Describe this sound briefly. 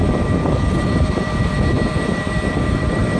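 Steady turbine whine holding several high tones, from parked Sikorsky CH-53E Super Stallion helicopters during pre-flight checks, over a ragged low rumble.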